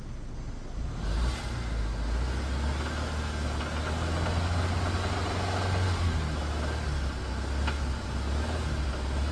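Honda Civic four-cylinder engine running in place with rod knock: a smacking knock from a worn connecting-rod bearing over the engine note. The engine gets louder about half a second in.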